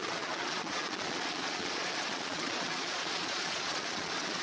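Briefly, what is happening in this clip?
Miniature passenger railway cars running along raised track: a steady rumble of wheels on rail, with occasional clicks and knocks.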